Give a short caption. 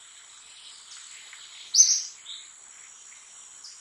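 Forest ambience.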